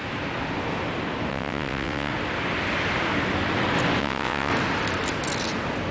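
A steady rush of background noise that swells to a peak about halfway through and then fades. Just after the peak come a few faint, crisp ticks as a rabbit nibbles and tugs at a leafy green.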